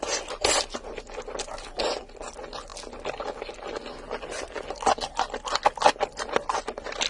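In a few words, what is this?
chewing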